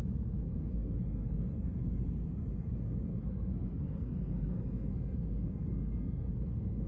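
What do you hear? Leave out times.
Steady cabin noise of a Sukhoi Superjet 100 airliner in flight, heard from inside the cabin: the low rumble of its SaM146 turbofan engines and the rush of air over the fuselage, during the descent to landing. A faint steady hum sits above the rumble.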